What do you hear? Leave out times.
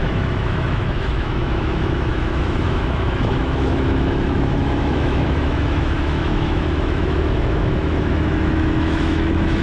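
Honda Super Cub C125's air-cooled single-cylinder engine and exhaust on the move.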